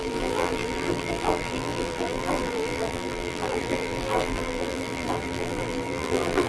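Two-day-old chocolate Labrador Retriever puppies nursing: a faint wavering whine with short squeaks scattered throughout.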